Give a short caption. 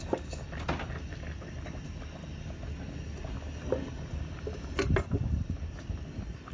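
A pot of asam pedas (spicy-sour fish stew) simmering on a portable gas stove while pieces of grouper are added and stirred with a wooden spatula. There is bubbling, and the spatula knocks against the pot now and then.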